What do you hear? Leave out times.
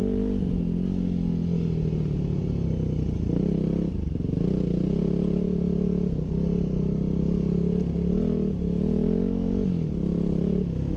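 2009 Yamaha WR250X's 250 cc single-cylinder four-stroke engine running, its pitch rising and falling again and again as the throttle is opened and closed on a dirt trail.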